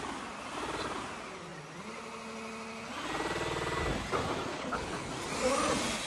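Petrol two-stroke engine of a large-scale Primal RC Game Over monster truck, revving up and down as it drives, with a sharp knock about three and a half seconds in.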